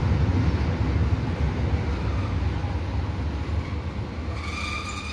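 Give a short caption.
Electric commuter train rolling along an underground station platform with a low rumble that slowly fades.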